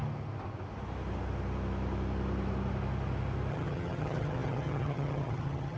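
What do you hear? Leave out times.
Semi truck's diesel engine droning steadily inside the cab while driving, running smoothly.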